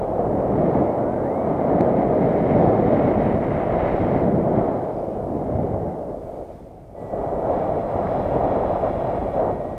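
Wind buffeting the microphone: a loud, steady rushing that eases off briefly about six to seven seconds in.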